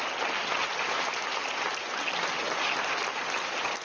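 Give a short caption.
Audience applause, many people clapping steadily after a reading.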